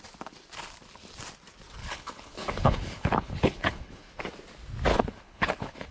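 Hikers' footsteps crunching through dry fallen leaves and icy patches on a mountain trail, in irregular steps that get louder about one and a half seconds in.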